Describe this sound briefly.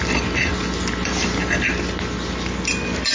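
A metal fork clinks and scrapes on a ceramic plate as pizza is cut into pieces, while a dog eats from the plate.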